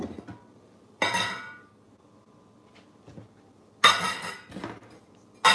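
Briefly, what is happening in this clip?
Small stainless-steel bowls clanking and rattling on a stone countertop as an African grey parrot knocks them about with its beak: about ten sharp, irregularly spaced metal clatters, each with a short ring.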